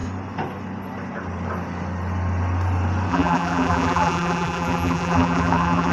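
Kobelco long-reach excavator's diesel engine running with a steady low drone as the machine works, a little louder about two and a half seconds in.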